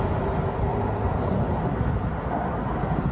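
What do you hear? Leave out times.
MARTA rapid-transit train running.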